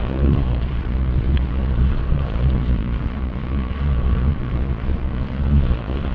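Wind buffeting the microphone of a camera on a moving bicycle: a steady rush with uneven low gusts.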